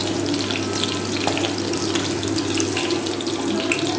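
Green chillies deep-frying in hot oil in an aluminium kadhai: a steady sizzle with many small crackles throughout.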